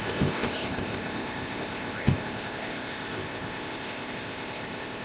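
Steady background noise of the shop's ventilation and refrigeration, with light handling of a plastic food cup: a few small clicks and one sharper knock about two seconds in.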